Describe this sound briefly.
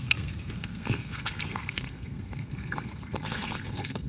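Water sloshing and splashing as live fish are grabbed by hand from a shallow basket of water and moved into a plastic bucket. There are scattered small splashes.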